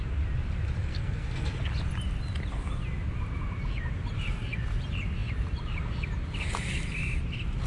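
Small birds chirping in short, scattered notes, thickest in the second half, over a steady low rumble. A brief noisy rustle comes near the end.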